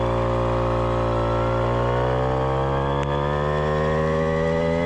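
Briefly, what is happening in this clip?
Tomos XL 45 moped's 49 cc single-cylinder two-stroke engine with a Tecno Bullet expansion exhaust, running under way.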